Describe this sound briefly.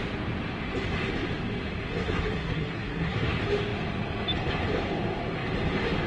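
Union Pacific freight train passing a grade crossing: a steady rumble.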